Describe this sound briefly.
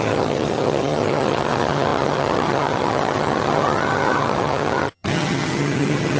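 Rushing white water of a rocky mountain stream tumbling over boulders: a loud, steady rush.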